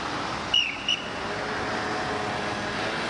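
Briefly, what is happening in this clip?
Steady street traffic: cars passing at a roundabout.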